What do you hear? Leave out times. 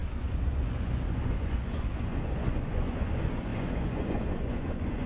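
Intermodal freight train's double-stack container cars and trailer flatcars rolling past close by: a steady rumble of steel wheels on rail with continual clicking and clatter from the wheels and couplings.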